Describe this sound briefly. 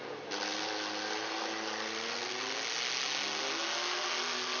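Several demolition-derby mini pickup trucks' engines revving hard, their pitches rising and falling and overlapping, over a dense steady wash of noise.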